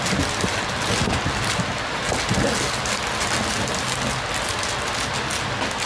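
Clear plastic packaging bags crinkling and rustling as they are handled, with irregular small crackles and a few sharper clicks, the loudest about a second in.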